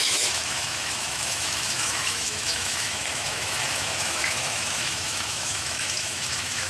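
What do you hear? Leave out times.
Batter-coated spiral potato sticks deep-frying in hot oil in a kadhai: a steady bubbling sizzle.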